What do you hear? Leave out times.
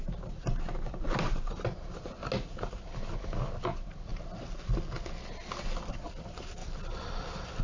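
A small cardboard box being cut open with a blade and unpacked by hand.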